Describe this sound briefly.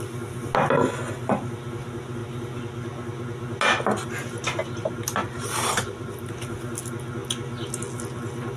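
A drinking glass and tableware clinking and knocking on a table at irregular moments.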